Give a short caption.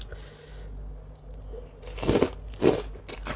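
Close-miked chewing of a mouthful of spicy rice-noodle salad with raw vegetables: crisp crunches and wet mouth clicks.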